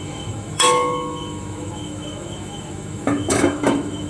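A metal cooking utensil strikes the kadai once about a second in, a single ringing clink that fades over about a second. A few lighter knocks against the pan follow near the end.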